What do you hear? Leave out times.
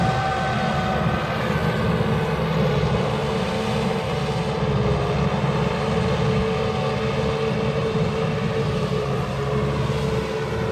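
Farm tractor engine running while ploughing.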